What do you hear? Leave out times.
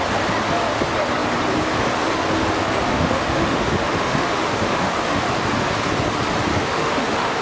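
Steady rushing noise of a motorised river longboat under way in heavy rain: water washing and spraying along the hull, with wind on the microphone.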